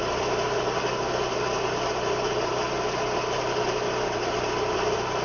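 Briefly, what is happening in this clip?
Electric blower on a coal forge's fire pot running steadily: an even hum with a few steady tones over a rush of air, with no change in speed.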